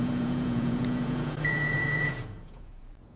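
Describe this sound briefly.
Microwave oven running with a steady low hum while heating food.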